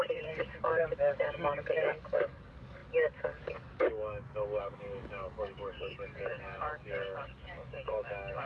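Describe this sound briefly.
Indistinct voice traffic over a police scanner radio, continuous and muffled, with a narrow radio sound.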